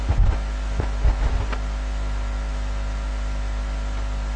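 Room tone: a steady low electrical hum, with a few faint knocks and taps in the first two seconds.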